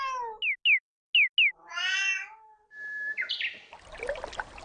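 A cat meowing twice, each a long call falling in pitch, with four short, sharp downward chirps between the meows. Then comes a held whistled note that jumps higher, followed by scattered chirps over a noisy background.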